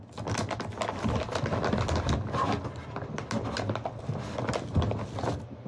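Close handling noise: irregular rustling and crinkling with many small clicks and crackles, easing off near the end.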